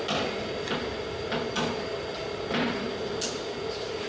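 Screwdriver clicking and tapping against the screws and metal parts of a TV's circuit board as screws are turned: a handful of short, separate clicks, the loudest near the end, over a faint steady hum.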